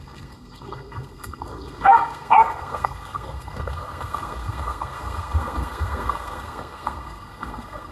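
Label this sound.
dog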